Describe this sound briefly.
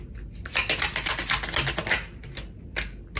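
A deck of tarot cards being shuffled and handled by hand.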